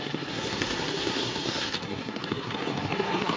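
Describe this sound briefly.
Circular saw bench ripping a teak log lengthwise, the big toothed blade running steadily under load with a whine that wavers and dips in pitch as it bites into the wood.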